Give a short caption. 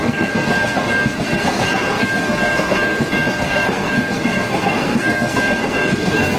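Grain train wagons rolling past on the rails: a steady, continuous rumble of wheels on track, with a steady high-pitched tone held throughout.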